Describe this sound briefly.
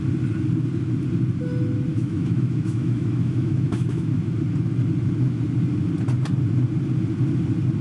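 Steady low cabin roar of an ANA Boeing 777-200 in flight, the engine and airflow noise heard from a seat inside the cabin.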